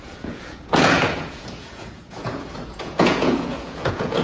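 Plastic rear bumper cover of a Honda Pilot being pulled off the body by hand, its retaining tabs letting go with two loud pops about two seconds apart, the first the loudest, and a smaller one near the end.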